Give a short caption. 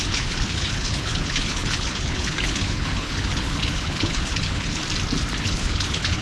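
Steady rain falling, with scattered drops ticking close by, over a low steady rumble.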